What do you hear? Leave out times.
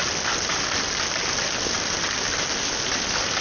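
Hail falling steadily: a dense hiss of countless small impacts.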